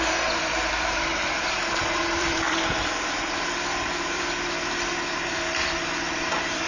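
A steady mechanical hum from an unseen motor, with a few faint clicks.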